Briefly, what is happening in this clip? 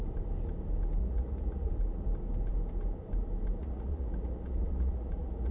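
Steady low rumble of engine and tyre noise heard from inside the cabin of a Mercedes-Benz GL-Class driving over a gravel car-park surface, with a few faint ticks and knocks.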